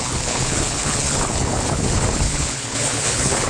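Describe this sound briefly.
Quadcopter drone's motors and propellers whining, with wind rushing over the onboard camera's microphone.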